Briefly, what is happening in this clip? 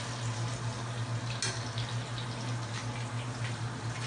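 Salmon steak sizzling as it pan-fries in oil, with three sharp clicks of the cooking utensil against the pan spread through, over a steady low hum.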